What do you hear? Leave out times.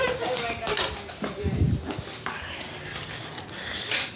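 Children's voices and calls at play, not clearly made out.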